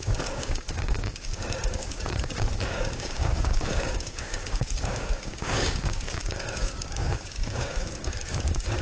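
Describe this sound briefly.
Mountain bike riding down a wet, rocky trail: tyres rolling over stones and leaves, with frequent irregular knocks and rattles as the bike jolts over bumps.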